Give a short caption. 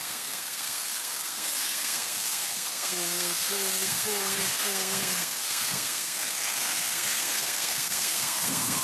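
Skis hissing and scraping over snow, with wind rushing on the phone's microphone, growing steadily louder as the descent goes on.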